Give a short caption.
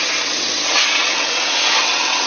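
Compressed-air gravity-feed spray gun hissing steadily as it sprays varnish.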